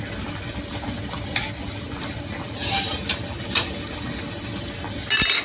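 Aluminium pan lid on a fish steamer handled with a few light metal clinks, then set back down on the pan with one loud metal clank a little over five seconds in.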